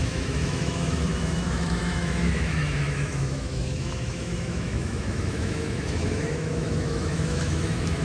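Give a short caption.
A group of snowmobiles riding past one after another, their engines running continuously and swelling and fading as each sled passes, the pitch bending up and down.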